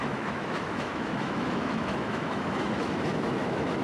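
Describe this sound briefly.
Stadler diesel multiple unit approaching and passing close by, its engine and wheel noise building to a clatter of wheels over the rail joints as it goes under.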